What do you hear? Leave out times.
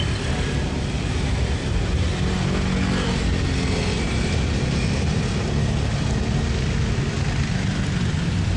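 Motor vehicle engines running nearby as a steady low rumble.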